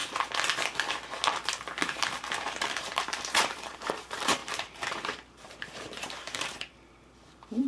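A mailing envelope being crinkled and rustled in the hands as it is opened, a dense, irregular crackle that stops about a second before the end.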